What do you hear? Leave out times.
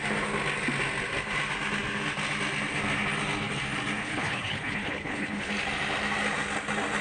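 Steady drone of vehicle engines in city traffic, a constant low hum that holds through the whole stretch.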